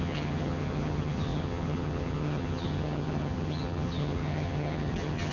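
Skateboard clacking onto a concrete ledge: a quick run of four sharp clacks a little past four and a half seconds in, as the board is set down and stepped on. Under it, a steady low outdoor rumble with a few faint high chirps.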